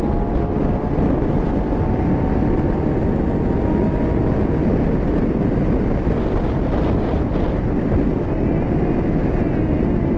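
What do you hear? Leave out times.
Suzuki GSX-R 750's inline-four engine running under way, its pitch rising and falling as the throttle is worked, with wind rushing over the microphone.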